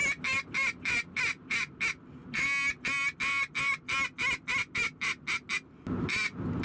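Echo Pure Meat single-reed duck call blown in strings of short quacks. After a brief pause about one and a half seconds in comes one longer quack followed by a fast run of shorter quacks that get quieter, like a hail call, and a few more quacks near the end.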